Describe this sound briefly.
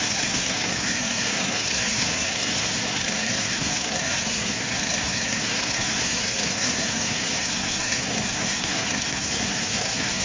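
Small farm tractor engine idling steadily.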